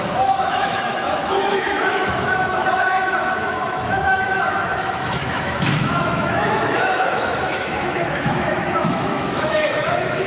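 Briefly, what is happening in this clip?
A futsal ball being kicked, passed and bouncing on an indoor court, the knocks echoing in a large sports hall, with players' and spectators' voices calling out throughout.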